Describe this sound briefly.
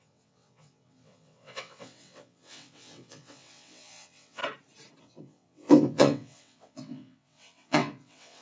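Wooden parts of a homemade plywood jigsaw table handled and slid by hand: scattered knocks and rubs of wood on wood.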